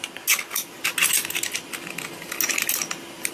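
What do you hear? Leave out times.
Parts of a machined metal solvent-trap silencer clicking and tapping as they are handled and screwed together.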